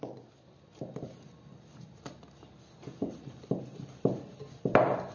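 Pizza dough of flour and fine semolina being kneaded by hand in a glass bowl: a string of dull thuds as it is pressed and turned, about one or two a second, the loudest near the end.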